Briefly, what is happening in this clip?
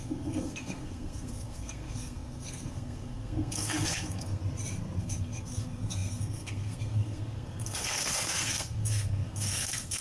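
Soft rustling and scraping of breadcrumbs as dough balls are rolled on a plate of crumbs and set down on a parchment-lined baking tray, in scattered short bursts over a low steady hum.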